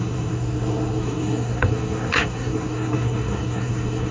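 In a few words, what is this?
electrical hum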